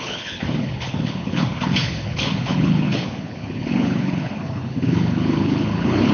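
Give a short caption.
A motor vehicle engine running, most likely a motorbike.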